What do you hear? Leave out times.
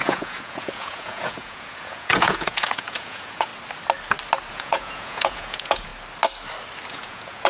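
Timber being split by hand: the wood cracks and splinters as it comes apart.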